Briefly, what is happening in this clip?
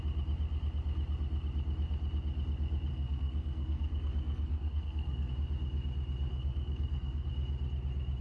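Boosted GMC Sierra's Vortec V8 idling steadily, just started after sitting a long time with the battery out, with a steady high-pitched whine over the low engine note.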